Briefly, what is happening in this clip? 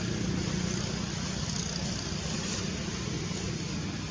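A motor vehicle passing by.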